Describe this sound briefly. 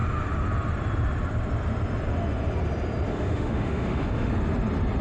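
McDonnell Douglas MD-88 jet on final approach, its rear-mounted Pratt & Whitney JT8D turbofans giving a steady rumble.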